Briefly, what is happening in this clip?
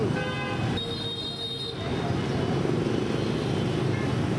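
Busy motorbike and car street traffic with vehicle horns honking.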